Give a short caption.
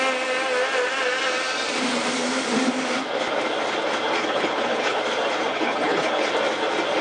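Bandsaw starting suddenly and running steadily while its blade cuts through a cardboard box.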